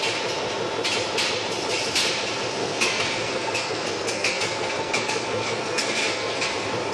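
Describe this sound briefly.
A skew rolling line for steel grinding balls running.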